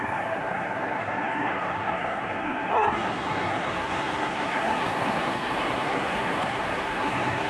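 Steady hum of road traffic with one short horn toot about two and a half seconds in.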